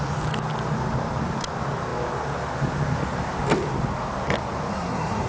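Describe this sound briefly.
Steady traffic noise from a nearby road, with a few sharp clicks scattered through it.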